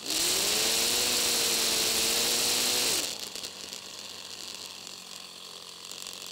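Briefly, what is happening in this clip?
Motorcycle engine and wind on a bike-mounted camera, played back sped up, so the revs rise and fall in quick glides. Loud bursts of wind rush over the microphone as the bike accelerates.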